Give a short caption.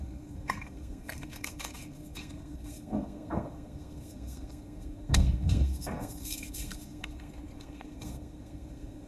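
Handling noise from a PE plastic bottle and a plastic pump dispenser being turned and fitted together: plastic rubbing and light clicks, with three dull thumps, over a steady low hum.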